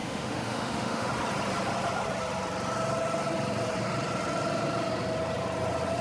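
Rental go-kart's small petrol engine running steadily under way, with the engines of other karts on the track around it; the pitch holds nearly level.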